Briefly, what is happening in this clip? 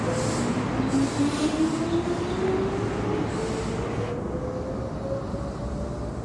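Keihan 1000 series electric commuter train accelerating out of the station: the motor whine climbs steadily in pitch as it gathers speed, over wheel and rail noise.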